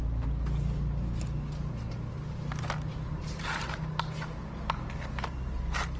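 Two cats eating wet minced food from plastic trays: short, irregular chewing and smacking clicks over a steady low rumble.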